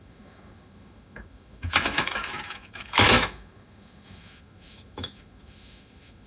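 A short rattle of small hard objects about one and a half seconds in, then one sharp clack, the loudest sound, and a light tick a couple of seconds later: drawing tools being handled as a paintbrush is picked up.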